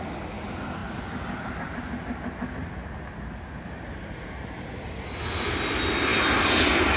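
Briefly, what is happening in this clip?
Jet airliners on landing approach flying low overhead, heard as jet engine noise with a sweeping whoosh as each passes.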